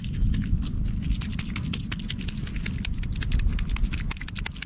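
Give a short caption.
Dense, irregular crackling and clicking over a low rumble, from a hand pressing and working in wet mud and grass roots at a pond's edge.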